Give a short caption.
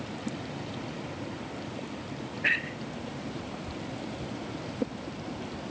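Fast shallow river rapids rushing steadily over stones.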